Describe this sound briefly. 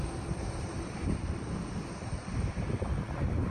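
Boeing 747-400's four turbofan engines running at taxi power as the jumbo jet rolls along the runway past the listener.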